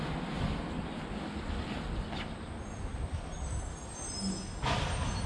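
Rustling of a down sleeping quilt's nylon shell as it is pulled and wrapped around a seated person, over a low wind rumble on the microphone; a sharper rustle comes about four and a half seconds in.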